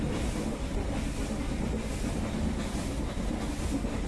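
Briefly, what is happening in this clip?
Steam-hauled Nilgiri Mountain Railway train climbing a steep grade, heard from beside the coaches: a loud, steady rumble and clatter of the carriages with fast, regular clicking from the running gear.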